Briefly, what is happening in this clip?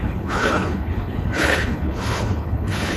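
A woman breathing hard from the exertion of kettlebell deadlifts and squats.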